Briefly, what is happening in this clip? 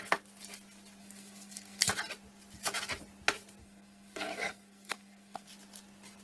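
Kitchen knife cutting lettuce on a plastic cutting board: irregular sharp knocks of the blade on the board in short runs.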